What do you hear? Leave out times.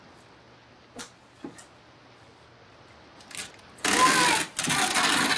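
Packing tape pulled off a handheld tape gun along the seam of a cardboard box.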